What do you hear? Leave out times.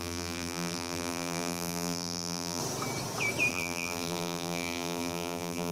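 Outdoor ambience: a steady high insect drone over a low background rumble.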